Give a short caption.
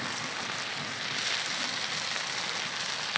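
Chicken keema patties shallow-frying in hot oil on a large flat iron pan over a wood fire: steady sizzling.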